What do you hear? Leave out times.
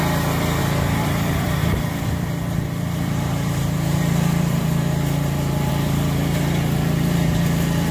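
Small engine of a homemade walk-behind brush mower running steadily under way.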